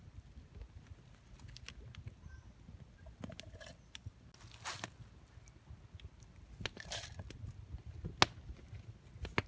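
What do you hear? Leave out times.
Small wood fire crackling.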